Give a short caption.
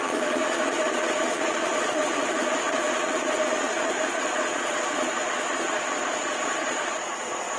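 2004 Mercury Marauder's 4.6-litre DOHC V8 idling, heard at the exhaust tip.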